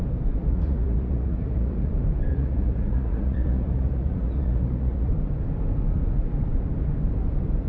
Maastunnel, Deelgemeente Centrum, Niederlande - moving upwards with old escalator
trip with escalator in the tunnel, leaving the tunnel with a bike. binaural recording with sound man okm klassik II.